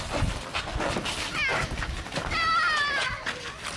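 Two high-pitched cries: a short sliding one about one and a half seconds in, then a longer wavering one that falls slightly in pitch about two and a half seconds in.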